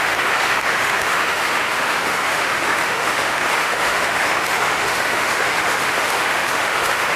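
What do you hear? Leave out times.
Large audience applauding, a steady dense clapping that holds at an even level.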